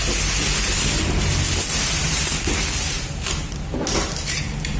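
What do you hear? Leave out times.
Bubble wrap and packing tape around a cardboard parcel being handled and pulled open.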